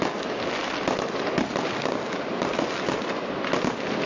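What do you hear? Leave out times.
Fireworks display.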